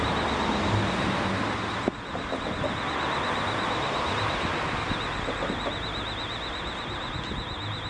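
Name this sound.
level crossing alarm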